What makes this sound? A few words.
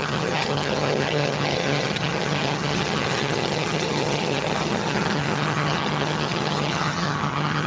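ATV engines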